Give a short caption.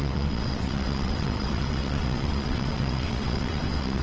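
Flatbed cargo straps and their winch hardware being worked by hand: scattered clicks and rattles.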